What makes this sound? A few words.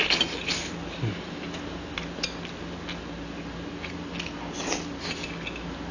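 cutlery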